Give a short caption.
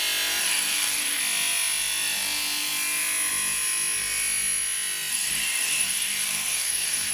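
Spiral duct forming machine running loud and steady as it rolls galvanized steel strip into a round spiral duct.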